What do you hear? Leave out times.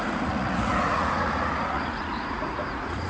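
PKP class SU45 diesel locomotive hauling passenger coaches past, its engine running steadily under the noise of the train rolling along the track.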